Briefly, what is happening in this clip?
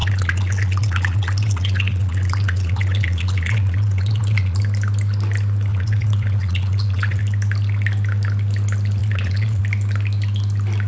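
Small homemade cement tabletop waterfall fountain running: water trickling and dripping steadily over the cement rocks into the basin, over a steady low hum from its submersible aquarium water pump.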